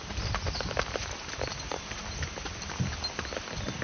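Hooves of a mule or horse clopping along a dirt mountain trail in an irregular patter of knocks, over a low rumble from a microphone carried along in motion.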